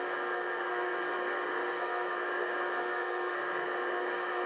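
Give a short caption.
Electric motor of a Lionel O gauge operating crane whining at a steady pitch as it lowers a bundle of logs onto a flatcar.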